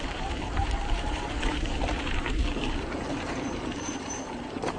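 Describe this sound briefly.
Ride noise from an electric bicycle with a rear hub motor rolling over paving.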